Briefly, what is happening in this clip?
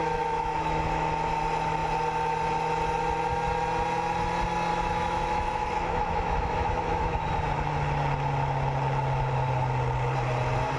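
Kawasaki Zephyr's air-cooled inline-four engine running steadily while riding.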